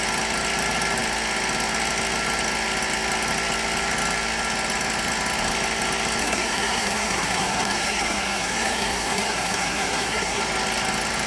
corner nepszinhas
stand of a roma street seller